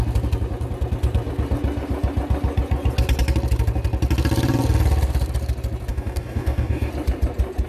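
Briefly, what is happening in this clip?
Royal Enfield Bullet 350 Standard's single-cylinder engine running through an aftermarket long-bottle 'bada Punjab' silencer, heard close at the pipe as a deep, rapid thump of exhaust pulses.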